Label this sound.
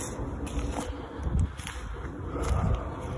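ambience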